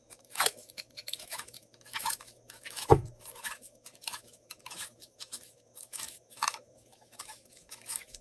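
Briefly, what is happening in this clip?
Glossy slime being peeled out of plastic moulds and squeezed by hand: sticky crackling, clicks and small pops.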